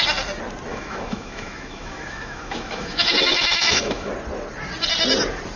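Male blackbuck calling three times, each call a fast pulsing bleat. The second call, about three seconds in, is the longest and loudest.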